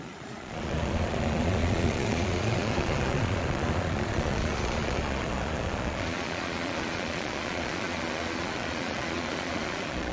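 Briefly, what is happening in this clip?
Rushing water of the Little River, a mountain stream, making a steady hiss that shifts slightly in level a few times, with some low rumble underneath.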